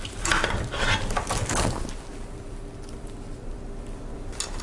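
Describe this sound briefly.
Cables and connectors being handled and pushed into a small metal PC case: irregular clicks, taps and rustling.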